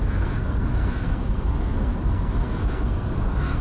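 Steady low rumble of wind on the microphone, with a few faint short higher-pitched calls.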